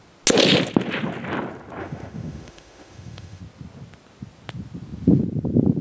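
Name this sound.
rifle shot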